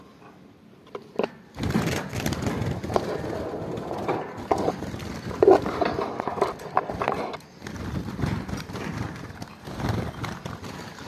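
Handling noise from a phone brushed and knocked against the wire bars of a goldfinch cage. It is fairly quiet for about two seconds, then runs on as steady rustling with scattered light clicks and knocks.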